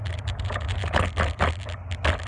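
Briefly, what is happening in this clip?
Ride noise from a bicycle-mounted camera: a steady low rumble, with frequent sharp rattles and knocks as the bike rolls over bumps in the pavement.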